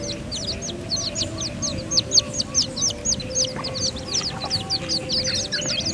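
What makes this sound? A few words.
chicken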